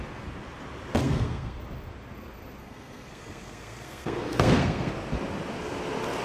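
Aerial firework shells from the 12th May Fireworks Factory bursting overhead. Two booms about a second and a half apart, a pause of about three seconds, then two more about two seconds apart, each trailing off in a rumble.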